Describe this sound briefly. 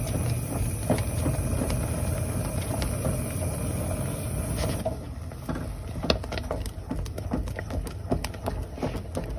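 Silicone spatula stirring a thickening cornstarch-and-milk cream in a saucepan on a gas stove, over a steady low hiss.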